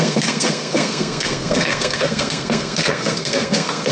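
Bamboo-shoot salad being mixed by hand in a red plastic bowl: irregular clicks and knocks against the bowl, several a second.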